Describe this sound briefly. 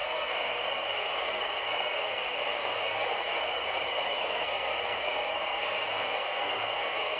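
CRE 8900 CB radio on channel 22 (27.225 MHz) giving out a steady, loud hiss of static through its speaker, with no station talking.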